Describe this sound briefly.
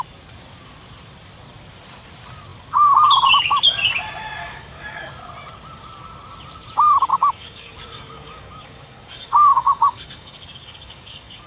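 Zebra doves cooing.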